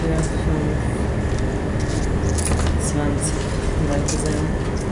soundmap nrw/ sound in public spaces - in & outdoor nearfield recordings